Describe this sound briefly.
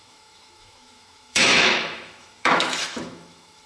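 A hammer striking a wood chisel to square the router-rounded notches in a wooden wing rib. About eight sharp blows come in three bunches of two or three, and each rings out briefly.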